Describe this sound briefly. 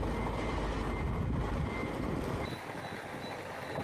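Hino dump truck running at low speed as it manoeuvres through a tight turn, its warning alarm sounding a steady run of short high beeps over the engine.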